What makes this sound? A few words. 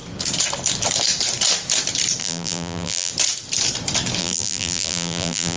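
plastic wrapper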